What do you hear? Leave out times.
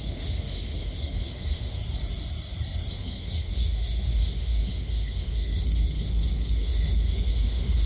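Night insects trilling outdoors: a steady, fast pulsing trill.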